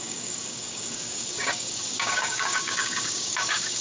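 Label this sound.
impact wrench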